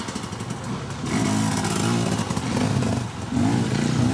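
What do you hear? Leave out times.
Off-road motorcycle engines revving hard and easing off as dirt bikes climb a forest trail, the pitch rising and falling again and again.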